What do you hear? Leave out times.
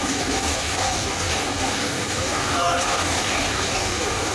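Steady trickling water.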